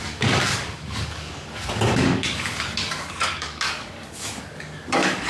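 Kilmat foil-faced sound deadener sheets and a cardboard template being handled. The foil crinkles and rustles in an irregular string of short strokes, a few of them louder.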